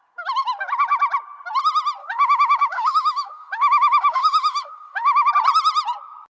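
Bird-like warbling whistle in short trilled phrases, repeated several times with brief gaps, cutting off suddenly near the end.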